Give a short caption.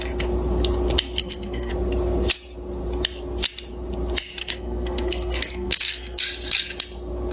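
Clicks, taps and light clatter of toy police cars, small diecast metal and plastic models, being handled and turned over in the fingers.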